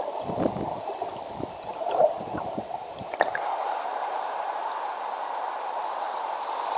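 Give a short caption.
River current rushing past an underwater camera.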